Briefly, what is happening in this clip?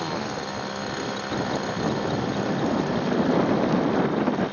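Radio-controlled model BAE Hawk jet running its motor on the grass.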